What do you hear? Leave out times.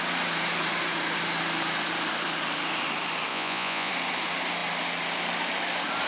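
Super stock pulling tractor's turbocharged diesel engine running flat out under the load of the weight sled: a loud, steady roar with a faint high whine on top.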